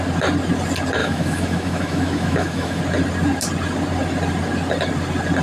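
Scattered light clicks and scrapes of a steel spoon against a steel plate as it scoops wet multani mitti (Fuller's earth) paste, with a few sharper clicks, the loudest about half a second in. A steady low hum runs underneath.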